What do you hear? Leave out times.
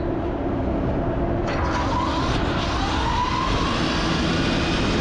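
Excavator's diesel engine and hydraulics running steadily while a newly fitted flail mower attachment is tried out.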